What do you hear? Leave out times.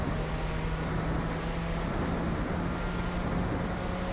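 Spec Racer Ford Gen3's four-cylinder engine under race load, heard from the cockpit.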